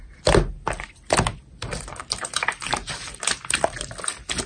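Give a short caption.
Clear slime pressed, folded and squeezed by hand, giving sharp sticky clicks and crackling pops with soft squishes between them.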